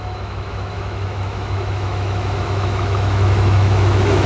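Diesel locomotive approaching on the line, its engine's low drone growing steadily louder.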